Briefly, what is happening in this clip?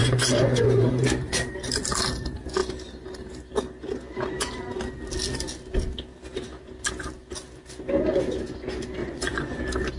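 Close-up eating sounds.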